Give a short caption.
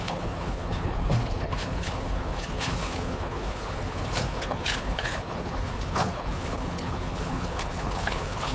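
Skid steer loader engine idling steadily, with scattered scrapes and clatters of a spade shovel digging loose dirt and tossing it into the loader's steel bucket.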